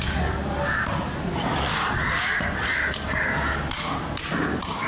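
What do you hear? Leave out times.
Heavy cleaver chopping Indo-Pacific sailfish into pieces on a wooden log chopping block: about ten sharp knocks, unevenly spaced, as the blade cuts through the fish and strikes the wood.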